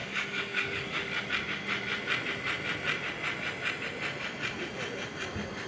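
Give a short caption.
Model steam locomotive's steam sound.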